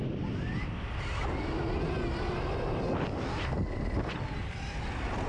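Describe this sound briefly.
Stark VARG electric dirt bike being ridden: heavy wind noise on the helmet-mounted camera's microphone, with the electric motor's whine rising and falling faintly underneath.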